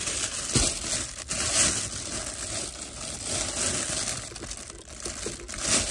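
Clear plastic bread bag crinkling and rustling as gloved hands open it and pull slices of bread out onto a wooden cutting board, with a light knock about half a second in.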